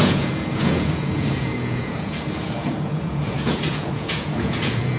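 Inside a VMZ-5298.01 trolleybus on the move: a steady low hum and road noise, with scattered knocks and rattles from the body. The loudest knock comes right at the start.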